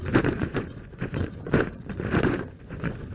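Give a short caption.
Heavy wind rumble on the microphone of a rider on a T112 electric scooter, with frequent sharp knocks and rattles from riding over the path.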